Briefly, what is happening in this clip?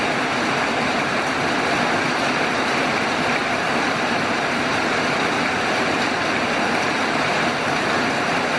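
Heavy rain pouring steadily, a loud, even hiss of downpour.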